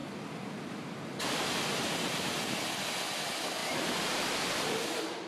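Ashross RUMig rail-car unloader discharging coal from a hopper car, a steady rushing noise. About a second in, a much louder hiss cuts in sharply, holds for about four seconds and then fades.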